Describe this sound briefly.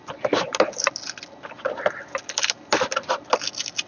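Plastic laptop screen bezel being pried off by hand: irregular light clicks and crackles, with a few sharper snaps, as its clips and adhesive let go.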